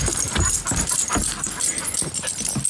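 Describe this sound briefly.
Two dogs chasing each other on bare dirt.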